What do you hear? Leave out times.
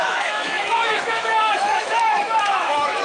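A crowd of orange throwers shouting and yelling at once, many raised voices overlapping in a continuous loud din.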